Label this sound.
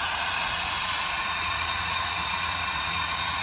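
hiss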